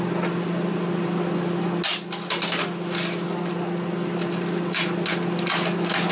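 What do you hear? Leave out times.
Microwave oven running with a steady hum that spins up as it starts. Scattered clicks and knocks of things being handled on the worktop sound over it.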